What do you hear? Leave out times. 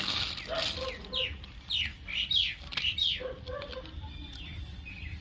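Thin clear plastic bag crinkling and rustling in irregular bursts as hands work a toy tractor out of it.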